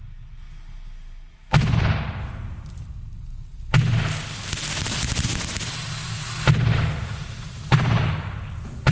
Fireworks in Silo
I let off fireworks inside a silo. Unfortunately the best audio I got was from the gopro inside. In the beginning you hear the door slam, then the hissing of the fire shower which lights all the other fireworks - then things go crazy.